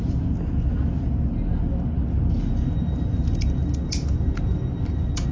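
Class 156 diesel multiple unit's underfloor diesel engine idling in the carriage while the train stands at a station, a steady low rumble, with a few sharp clicks.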